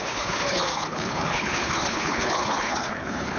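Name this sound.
race car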